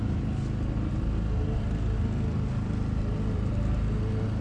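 The boat's outboard engine running steadily at cruising speed, with water rushing along the hull and waves slapping the bow.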